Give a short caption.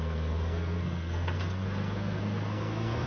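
Four-wheel drive's engine running hard under load on a slippery off-road climb.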